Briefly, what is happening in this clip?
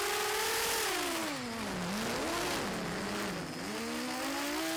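Electric motors and propellers of a small radio-controlled park-flyer aircraft, heard close up through its onboard camera.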